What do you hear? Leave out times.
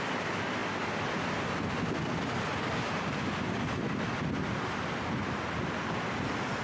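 Steady road traffic noise from a busy multi-lane road: a continuous rush of passing cars and other vehicles.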